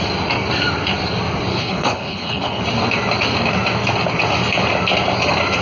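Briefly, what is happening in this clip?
Light taps and clicks of a metal sev maker (noodle press) being handled as it is filled with hot cornflour dough.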